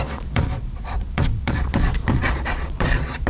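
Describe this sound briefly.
Chalk writing on a chalkboard: a run of short, irregular scratches and taps as an arrow and words are chalked onto the board.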